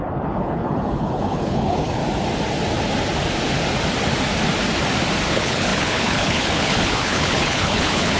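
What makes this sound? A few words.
waterfall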